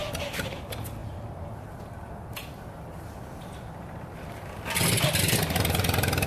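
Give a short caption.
1971 Yamaha CS200 two-stroke twin being bump-started.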